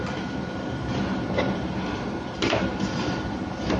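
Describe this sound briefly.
Handling noise at a workbench: hands setting down and picking up tools and small drill parts.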